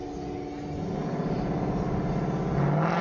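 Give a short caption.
2018 Ford Mustang GT's 5.0-litre V8 revving in repeated rising and falling sweeps during a drag-strip burnout.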